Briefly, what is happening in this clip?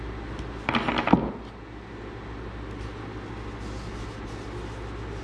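Steady low background hum in a workshop.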